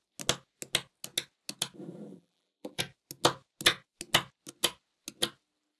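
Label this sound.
magnetic balls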